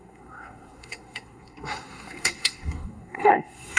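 A screwdriver working a hose clamp on the extractor's tubing, heard as small metallic clicks and scraping. Near the end there is a low knock as the tube is handled.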